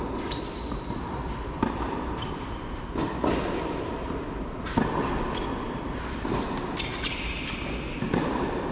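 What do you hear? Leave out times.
Tennis rally on a clay court.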